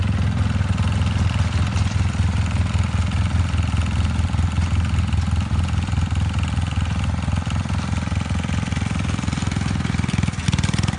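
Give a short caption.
Rapid Rex walk-behind motor mower running steadily under load as its front cutter bar mows tall grass.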